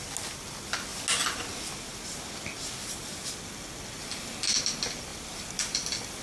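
A few sharp little clicks and brief scrapes from a small metal foot-care instrument being worked at the toes, scattered irregularly, with a short cluster about four and a half seconds in.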